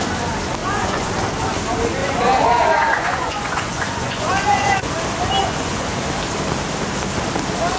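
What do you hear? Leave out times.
Heavy rain falling steadily.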